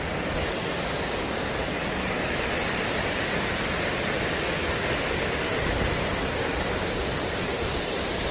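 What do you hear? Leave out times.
Steady rush of an artificial waterfall pouring down a man-made rock cliff into a canal.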